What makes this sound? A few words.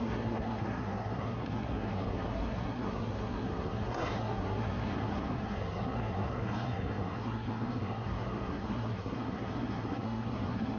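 vehicle engine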